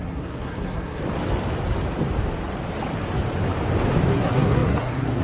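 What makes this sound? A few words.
ocean waves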